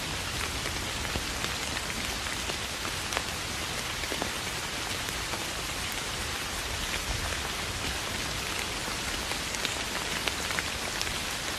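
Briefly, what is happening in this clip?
Steady rain falling on grass and vegetation, with many separate drop ticks.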